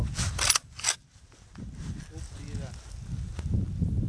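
Rifle bolt being worked: a few sharp metallic clicks in the first second as the action is cycled and the spent case ejected.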